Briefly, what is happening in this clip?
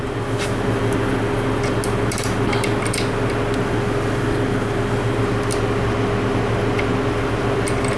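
Steady machine hum with scattered light metallic clicks and clinks as chrome motorcycle parts, the horn cover and its bracket, are handled and fitted.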